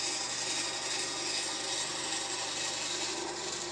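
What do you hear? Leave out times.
My Project benchtop wood band saw running and cutting out a circle from a thin board. The blade rasps steadily through the wood over the motor's steady whine.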